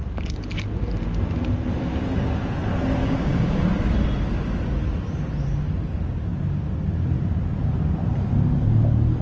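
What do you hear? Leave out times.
A motor vehicle's engine rumbling.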